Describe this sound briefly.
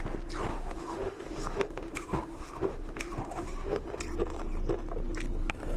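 Crushed coloured ice being bitten and chewed, a dense, continuous run of crisp crunching and crackling. A steady low hum runs underneath.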